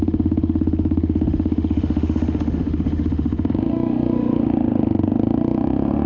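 Motorcycle engine pulling away and riding on, a steady pulsing note that changes about three and a half seconds in.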